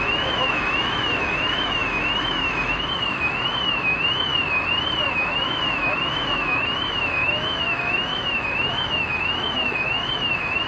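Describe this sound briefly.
Car alarm sounding continuously.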